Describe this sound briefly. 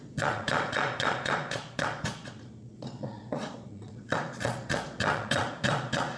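Kitchen knife thinly slicing shallots on a wooden cutting board.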